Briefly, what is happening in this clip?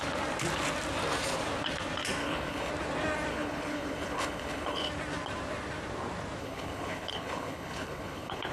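Flying insects buzzing steadily with a wavering hum.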